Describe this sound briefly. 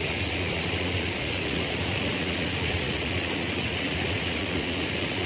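River water flowing: a steady rushing noise that holds an even level throughout.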